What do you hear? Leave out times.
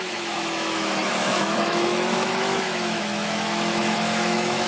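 Car engine in a burnout, revved sharply and held at high revs while the rear tyres spin and smoke.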